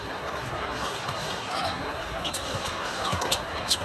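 Steady crowd murmur in a basketball arena, with a ball being dribbled on the hardwood court and a few short, sharp squeaks and knocks, mostly in the second half.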